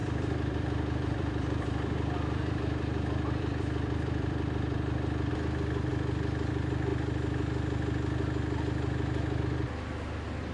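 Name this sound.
fire engine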